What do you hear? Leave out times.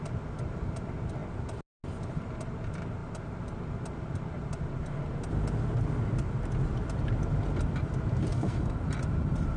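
Car cabin noise while driving slowly in town traffic: a steady low engine and road rumble heard from inside the car, with a few faint clicks.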